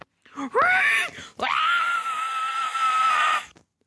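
A person's high-pitched scream: a short rising cry about a second in, then one long steady scream held for about two seconds that cuts off just before the end.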